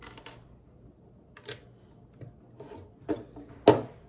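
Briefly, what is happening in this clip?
Plastic Lego pieces clicking and clattering as they are handled and pressed together: irregular sharp clicks.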